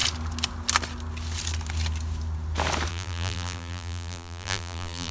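A few brief rustles and clicks, about four, over a steady low hum.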